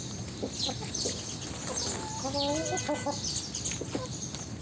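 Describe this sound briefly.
Domestic hens clucking while foraging, with many short high chirps throughout.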